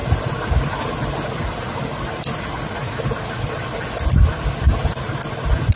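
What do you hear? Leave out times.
Protective plastic film being peeled by hand off a new smartphone: scattered crinkles and fingernail clicks on the plastic, with a few soft thumps as the phone is handled.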